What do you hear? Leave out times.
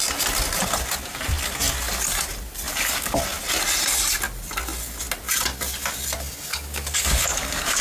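Hands sifting through a wooden box packed with paper sticker cut-outs and paper scraps: continuous, uneven paper rustling and crinkling.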